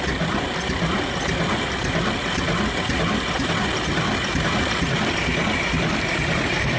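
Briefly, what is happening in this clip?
A 22 HP old stationary diesel engine running steadily, with a regular knocking beat and the metallic clatter of its exposed valve gear and pump linkages.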